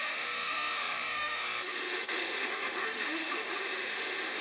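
Shortwave receiver audio from a Kenwood TS-850S tuned around 7.3 MHz by its hand-turned encoder: hiss and static with several steady whistling tones, which drop away about two seconds in as the frequency changes. A single click comes just after that.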